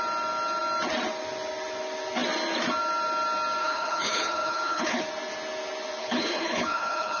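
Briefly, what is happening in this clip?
Mitsubishi CP-K60DW dye-sublimation printer printing a 4x6 photo.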